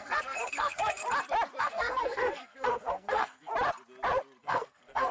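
A pack of hunting hounds barking and baying at a wild boar they hold at bay: rapid, overlapping calls, several a second, without a break.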